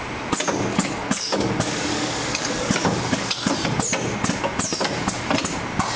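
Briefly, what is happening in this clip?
Automatic servo crimp press station with its part-transfer mechanism running.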